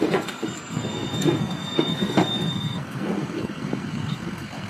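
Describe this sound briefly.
Irregular thumps and metallic bangs from an aluminium livestock trailer over a low rumble.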